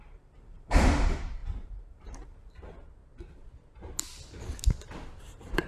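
Hand tool handling on a wooden workbench: a bump and rustle about half a second in, then a few sharp separate clicks of small wire cutters snipping.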